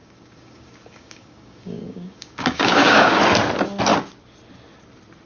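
Wooden popsicle stick stirring two-part epoxy in a small plastic shot glass, scraping quickly against the cup. It is faint at first, with a loud burst of fast scraping from about two and a half to four seconds in.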